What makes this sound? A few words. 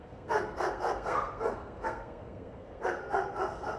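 dog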